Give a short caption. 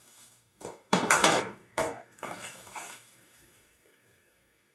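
Dishes being washed by hand in a kitchen sink.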